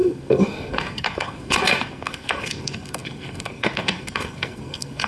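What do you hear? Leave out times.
Plastic packaging crinkling and small plastic parts clicking and tapping as a plug-in air freshener and its refill are unpacked and handled, in irregular bursts.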